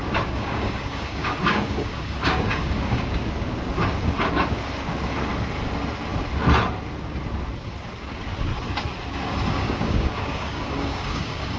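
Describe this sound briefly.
Excavator working in a steady low diesel rumble.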